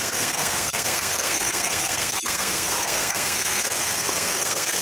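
Heavy rain pouring down onto a flooded street, a loud, steady hiss. A few sharp clicks cut through it, the sharpest about two and a half seconds in.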